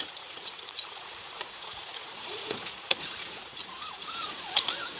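Dry fallen leaves rustling and crackling with scattered sharp snaps, as an RC scale crawler truck creeps over leaf litter.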